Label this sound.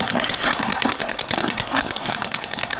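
paintball marker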